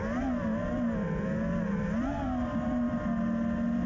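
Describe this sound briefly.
FPV quadcopter's brushless motors and propellers whining, heard through the onboard GoPro, over a rough rush of air noise.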